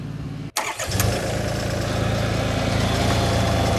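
Ditch Witch SK850 compact tracked loader's engine running steadily. It is heard faintly at first, then after a sudden break about a second in it is much louder and closer.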